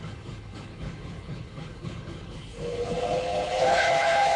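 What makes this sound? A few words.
steam locomotive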